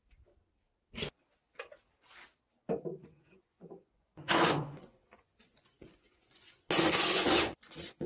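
Cordless drill driving screws into wood in short runs. The two loudest runs come about halfway through and near the end, each under a second long, with scattered knocks and handling noises between them.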